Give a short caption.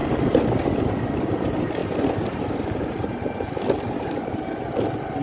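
A motor vehicle's engine running steadily while moving along a dirt track, with a constant rumble and a few faint clicks.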